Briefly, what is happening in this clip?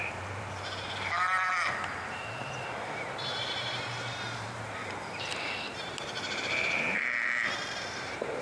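Sheep bleating, several separate calls.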